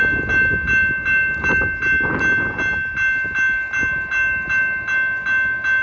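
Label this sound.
crossing bell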